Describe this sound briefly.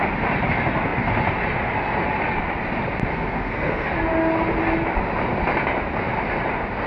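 Express passenger train rushing past at speed behind a WAP-5 electric locomotive, with a steady rumble and rattle of coach wheels on the rails.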